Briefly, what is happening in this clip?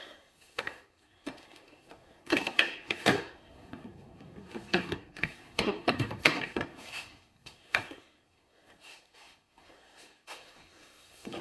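Irregular rustling, knocks and clatter of hands handling a mesh grass-catcher bag and a cardboard shipping box, in several busy spells with quieter gaps between.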